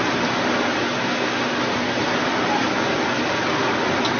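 Steady hum and hiss of workshop machinery or a fan, with a faint steady low tone under it and a couple of faint light clicks, one just after the start and one near the end.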